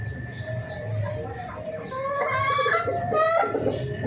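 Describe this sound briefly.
Chickens clucking, a rooster among the hens.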